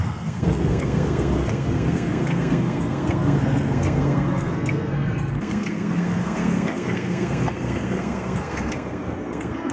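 A steady, loud mechanical hum, like an engine running, with scattered light metallic clicks from a 30 mm socket and breaker bar being worked on a nut under the rear of the van.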